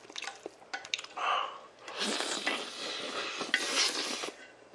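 Chopsticks clicking against a stainless steel bowl, then about two seconds of loud slurping as spicy mixed buckwheat noodles (bibim makguksu) are sucked straight from the bowl held to the mouth.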